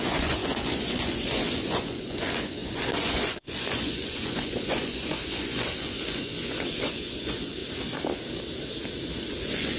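Hands pulling weeds out of dry soil: rustling, tearing and crackling of leaves and roots, with many short clicks. It drops out briefly about three and a half seconds in and goes on fainter and more sparse after that.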